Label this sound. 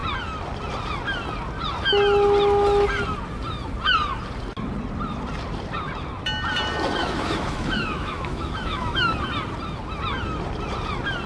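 birds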